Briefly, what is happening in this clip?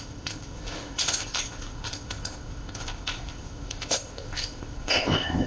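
Scattered light metallic clicks and clinks as an adjustable spanner and pipe grips are adjusted and fitted onto the threaded fittings of a diamond core drill bit.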